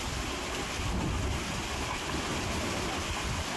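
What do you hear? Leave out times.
Wind buffeting the microphone.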